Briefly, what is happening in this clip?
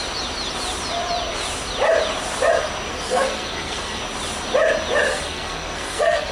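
A dog barking.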